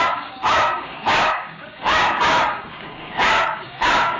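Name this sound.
dog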